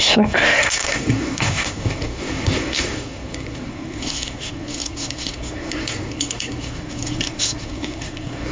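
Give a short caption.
Small scissors cutting out a traced shape in thin orange paper: a run of short, quiet snips.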